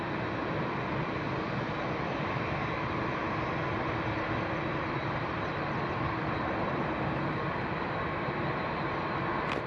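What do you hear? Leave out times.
Boeing 787-8 Dreamliner's twin turbofan engines at takeoff thrust: a loud, steady jet roar with a faint steady hum in it as the airliner rolls, lifts off and climbs away.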